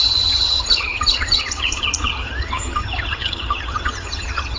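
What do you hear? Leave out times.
Recorded birdsong ambience.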